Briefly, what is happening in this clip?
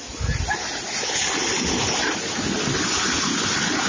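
Black Sea surf breaking and washing on the shore in a force-3 storm: a steady rushing wash, with wind gusting against the microphone.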